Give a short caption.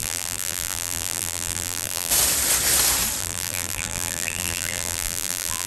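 Long-tailed macaques scampering and tussling on dry leaf litter.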